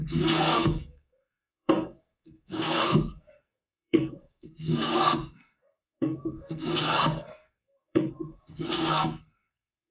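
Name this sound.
hand plane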